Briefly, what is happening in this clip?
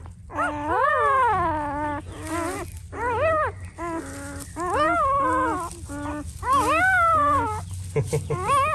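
Newborn livestock guardian dog puppies crying and whimpering.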